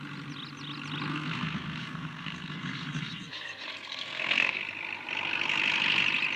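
Combine harvester working a grain field: a steady engine drone, then, about three and a half seconds in, a louder rushing noise as straw and chaff blow out behind the machine.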